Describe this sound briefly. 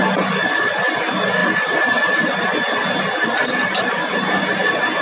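A few short clinks and knocks of a plate and steel spatula against a steel pressure cooker as spices are tipped in, over a steady hum.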